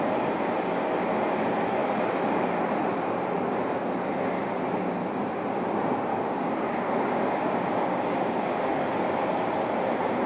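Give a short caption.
Interior running noise of a JR Kyushu 305 series electric train, heard from inside a motor car.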